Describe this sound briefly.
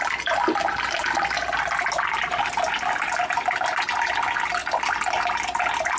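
Water jetting from a ball valve (float valve) into a cold water storage tank, a steady splashing and hissing as the tank refills with the valve still open.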